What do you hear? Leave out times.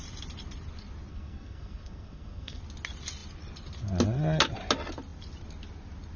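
A bunch of keys jangling in several short bursts as the cables beside them are handled, over a steady low hum.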